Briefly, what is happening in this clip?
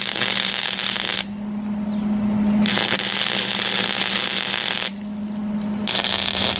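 MIG welding arc crackling on steel pipe fittings.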